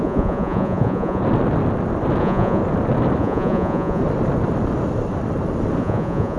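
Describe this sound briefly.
Car rolling slowly over a rough, unpaved dirt street, heard from inside the car: a steady low rumble of tyres and road noise.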